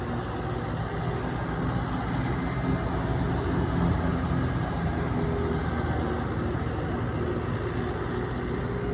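Fiat 640 tractor's diesel engine running steadily under load, driving a wheat thresher, with the thresher running along with it.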